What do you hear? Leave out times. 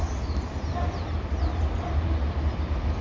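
Low, steady rumble of a diesel-electric freight locomotive still some way off and approaching, with birds chirping over it.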